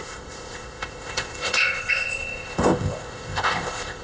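Several light knocks and clicks of small objects being handled on a work surface. One of them is followed by a brief thin ringing tone lasting about a second.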